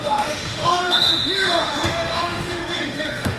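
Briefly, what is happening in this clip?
Basketball bouncing on an indoor court.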